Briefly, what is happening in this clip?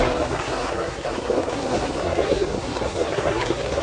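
Steady rush of wind and water aboard a sailboat under way, with no distinct events.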